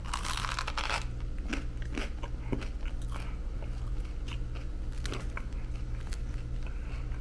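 A person biting into a piece of crusty homemade bread and chewing it close to the microphone: one crunchy bite about half a second in, then scattered crunching as she chews.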